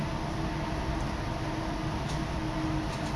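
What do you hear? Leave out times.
Inside a car of the Chiba Urban Monorail, a suspended, rubber-tyred monorail, while it is moving: a steady running rumble with a faint, even whine.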